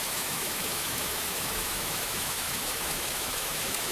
Nowe Warpno, Polska - sound of fountain